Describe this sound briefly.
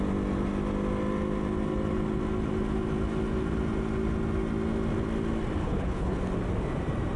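Motorcycle engine running at a steady cruise.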